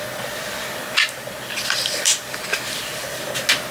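About five sharp clicks and knocks from a plastic plant pot and a Monstera being handled while repotting, the loudest just over a second in and just after two seconds, over a faint steady hum.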